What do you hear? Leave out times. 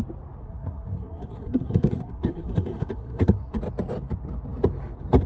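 A cardboard shipping box being cut open with a folding knife and handled: irregular scrapes, taps and rustles of the blade and hands on the cardboard and tape.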